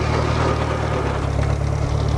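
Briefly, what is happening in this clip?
Case 310 crawler bulldozer's engine running steadily at light throttle while the dozer blades packed sand, its note shifting slightly a couple of times.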